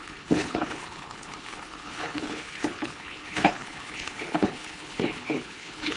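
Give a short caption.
Wooden spatula stirring a thick, sticky broken-wheat and sugar mixture in an aluminium pot, with irregular scrapes and knocks against the pot, over a faint sizzle from the pot on the heat.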